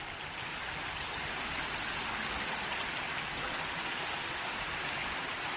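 Steady outdoor hiss of open-air ambience, with a small songbird's high, rapid, even trill a little over a second long starting about one and a half seconds in.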